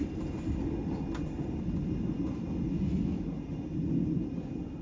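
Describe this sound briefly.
Manchester Metrolink M5000 tram running along the line, heard from inside the passenger car: a steady low rumble of wheels on rails.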